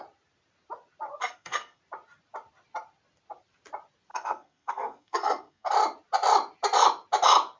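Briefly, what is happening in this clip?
Caged chukar partridge calling: a series of clucking notes that starts sparse.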